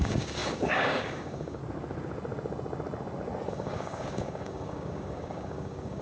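A driver striking a golf ball off the tee: one sharp, loud crack, then a short rushing noise about a second later.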